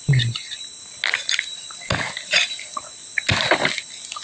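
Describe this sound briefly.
Steel rebar rod jabbing and scraping into stony, gravelly soil around a buried grey stone.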